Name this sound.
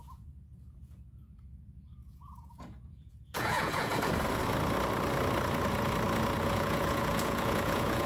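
tractor engine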